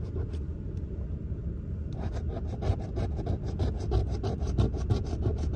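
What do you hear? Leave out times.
A coin scratching the coating off a lottery scratch-off ticket.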